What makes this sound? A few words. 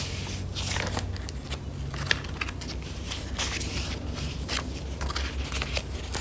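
book pages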